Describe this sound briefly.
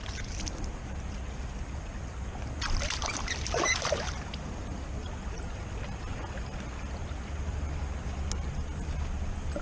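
A caught fish splashing in shallow river water as it is held and released by hand.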